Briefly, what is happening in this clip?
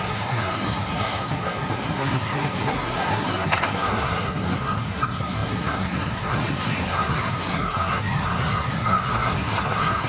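Hi-rail Ford boom truck's engine running on the rails.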